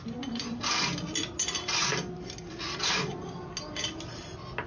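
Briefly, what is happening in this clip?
Hand hammer striking a steel knife blade on an anvil while forging and bending it.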